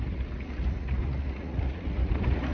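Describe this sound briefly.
Mountain bike being ridden over a dirt trail: tyres rumbling and the bike rattling.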